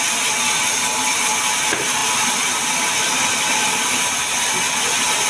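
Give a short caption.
Sawmill band saw running steadily and cutting lengthwise through a sengon log, a loud, even hiss of blade through wood.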